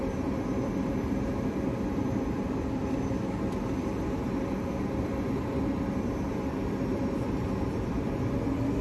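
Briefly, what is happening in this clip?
Boeing 737 MAX 8's CFM LEAP-1B jet engines heard from inside the cabin: a steady whine over a low rumble.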